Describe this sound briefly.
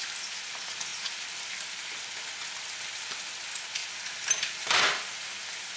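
Sliced meat sizzling in a nonstick frying pan over a gas flame, stirred with wooden chopsticks that click against the pan now and then.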